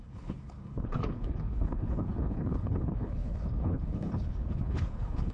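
Car door latch clicking open just after the start, followed by a steady noisy rumble with a few scattered clicks and knocks as things are handled in the car.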